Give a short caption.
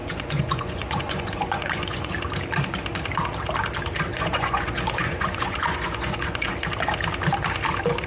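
Wire whisk beating a thin egg, milk and sugar mixture in a stainless steel bowl.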